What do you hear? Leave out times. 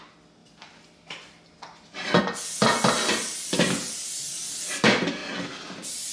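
Aerosol cooking spray hissing into a pot in three bursts.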